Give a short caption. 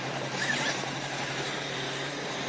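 Diesel farm tractor engines running.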